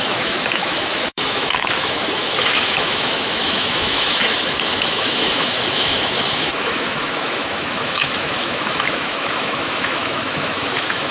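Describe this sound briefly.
Steady rushing of a shallow river over stones, with a few sharp clicks and knocks.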